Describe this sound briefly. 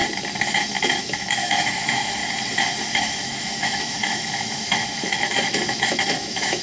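Two model live-steam engines, a hypocycloidal Cyclope-type engine and a beam engine, running together on steam: a fast, steady clatter of ticks from their exhaust beats and moving parts.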